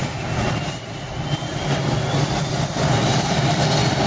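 Turboprop engine of an A-29 Super Tucano starting up: a turbine whine that rises slowly and steadily in pitch over a steady low drone.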